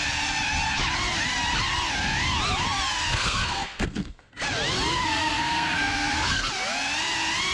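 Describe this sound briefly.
FPV quadcopter's motors and propellers whining, the pitch rising and falling with throttle changes.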